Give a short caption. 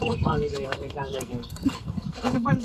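A racehorse's hooves clopping at a walk, with indistinct voices nearby.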